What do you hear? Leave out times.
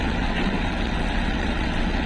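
Heavy diesel engine idling steadily.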